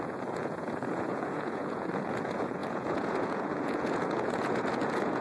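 Steady wind rush over the microphone of a moving motor scooter, blended with the scooter's running and road noise.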